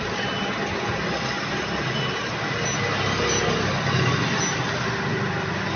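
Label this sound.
tractor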